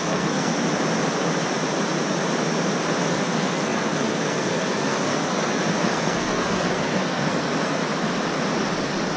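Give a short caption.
Mountain river rushing over rocky rapids: a steady rush of white water.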